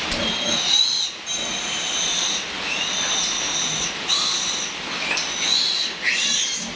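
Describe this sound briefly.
Newborn piglet squealing while held for teeth clipping.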